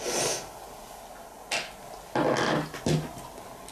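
Plastic K'nex pieces clicking and rattling as they are picked up and handled against a wooden table: a few separate soft clicks, with the loudest cluster of knocks a little after halfway.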